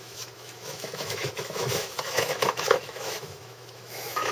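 Light handling noises of small workbench items: a scatter of soft clicks, taps and rustles, busiest in the middle, with a short cluster near the end.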